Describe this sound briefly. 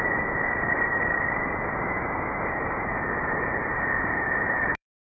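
Space sound recording of Jupiter, planetary radio emissions turned into audio.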